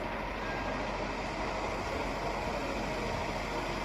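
Steady engine-like drone from 1:8-scale RC construction models, heard over the even din of a busy exhibition hall.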